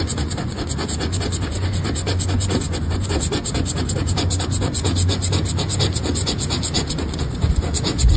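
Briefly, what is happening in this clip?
Fast, continuous scratching of the coating off a crossword scratch-off lottery ticket, uncovering the letter grid.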